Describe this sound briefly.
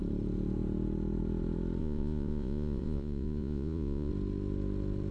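Vespa PX 150 two-stroke engine through a DRC Victory Racing aftermarket exhaust, under way.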